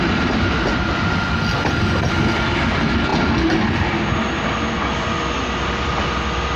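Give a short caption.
A short passenger train hauled by a Traxx electric locomotive pulls out and rolls close past, its wheels clicking over rail joints and points, with a faint steady high whine.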